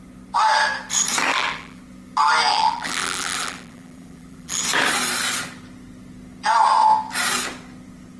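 LEGO Mindstorms EV3 colour sorter at work: short bursts of motor whirring as the turntable of bowls swings round, with Technic blocks clattering into the plastic bowls. There are about four sorting cycles, one roughly every two seconds, with quiet between them.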